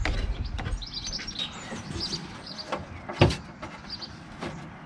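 Scattered light knocks and rubbing as a silicone coolant hose is worked by hand onto the engine's coolant outlet pipe, with one sharper knock about three and a half seconds in. Small birds chirp faintly in the background.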